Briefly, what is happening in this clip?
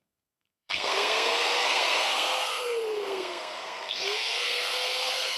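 A handheld DeWalt electric angle grinder switched on and run with no load, starting with a click and a rising whine to a steady high-speed hum.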